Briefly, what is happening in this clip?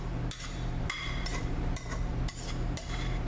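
Metal spoon scraping and clinking against a stainless steel pan as whole wheat pasta is stirred through the pan sauce and scraped out into a metal mixing bowl. Irregular clinks and scrapes.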